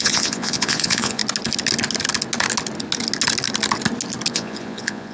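Typing on a computer keyboard: quick runs of key clicks with a brief lull about four and a half seconds in.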